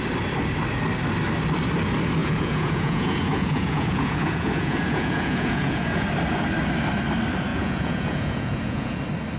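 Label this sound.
freight train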